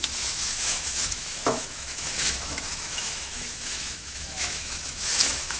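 Thin plastic bags crinkling and rustling in the hands in uneven bursts as a small baggie is opened, louder near the end.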